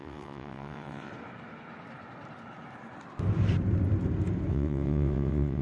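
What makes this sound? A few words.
car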